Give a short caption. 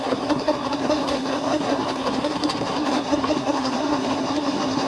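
A small homemade CNC lathe turning S45C steel: the spindle drive runs under heavy cutting load with a steady tone and a dense rattle from the carbide tool cutting.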